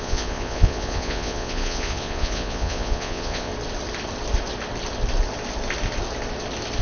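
Rain falling steadily in a storm, with many scattered drop taps over an even hiss and occasional low thumps.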